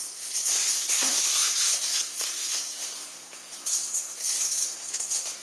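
Clear plastic wrapping crinkling and rustling as it is pulled off small bike lights by hand, with irregular sharp crackles.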